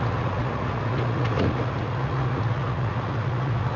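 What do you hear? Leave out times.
Diesel locomotive running steadily in the distance as it approaches, heard as a low hum.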